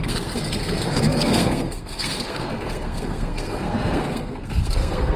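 Heavy wind-driven rain pelting the car's windows and body, heard from inside the cabin, with gusts of wind against the car, rising and easing.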